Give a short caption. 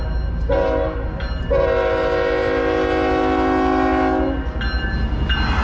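Diesel freight or passenger locomotive passing with its air horn sounding.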